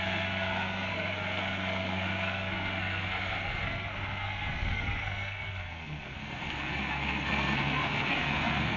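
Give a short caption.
Kubota DC-70 Plus rice combine harvester's diesel engine running steadily under load as the machine drives through and cuts rice.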